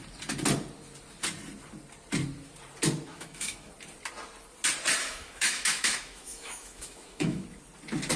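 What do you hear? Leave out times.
Irregular sharp clicks, clunks and scrapes of a metal washing-machine stand's slotted rails and bolts being handled and fitted around a washing machine, some knocks ringing briefly.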